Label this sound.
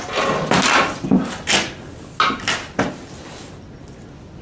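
roller chain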